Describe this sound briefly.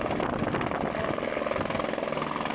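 Helicopter approaching and hovering overhead.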